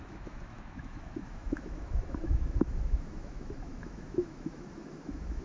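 Underwater sound heard through a camera held just below the surface: a low, irregular rumble of moving water that swells and fades, with scattered faint clicks.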